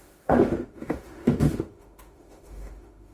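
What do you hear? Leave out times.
A cardboard shoebox and sneakers being handled: a few soft knocks and rustles.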